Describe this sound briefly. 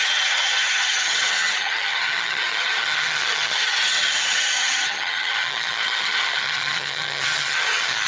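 Electric angle grinder running steadily with a high whine while the steel blade of a hand-forged sickle is ground on its abrasive disc.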